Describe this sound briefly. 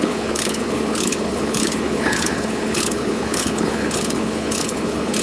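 Central air conditioner condensing unit running steadily.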